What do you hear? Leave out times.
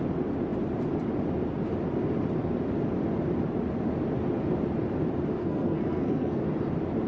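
Steady cabin noise inside a Boeing 787-9 airliner: an even, low rush of air and engine noise that holds unchanged.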